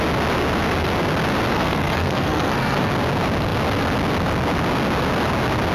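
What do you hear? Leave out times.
Loud, steady rush of wind and an electric motor-driven propeller on a camera riding on a Multiplex EasyGlider RC glider in low flight.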